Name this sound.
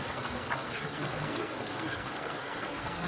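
cricket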